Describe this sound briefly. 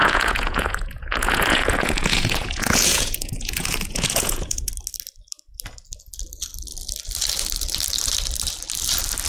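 Crunchy bingsu slime being squished, its plastic beads crackling and crunching in runs of squeezes with a few short pauses.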